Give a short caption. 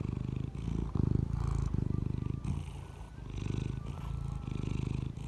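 Long-haired tabby-and-white domestic cat purring steadily close to the microphone while being petted.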